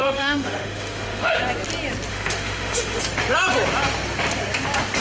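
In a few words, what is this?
shouting crowd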